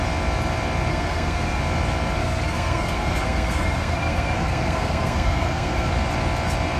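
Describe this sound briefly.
A steady hum over a low rumble, with several held tones and no change in level.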